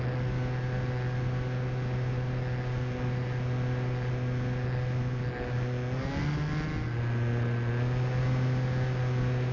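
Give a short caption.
Falcon Evo RC model plane's motor and propeller heard from its onboard camera.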